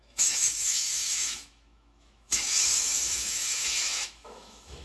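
Compressed air hissing loudly from a tire changer's air hose in three bursts, the last one the longest, as a tire is inflated on its rim.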